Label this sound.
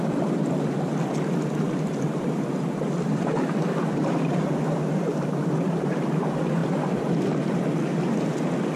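wind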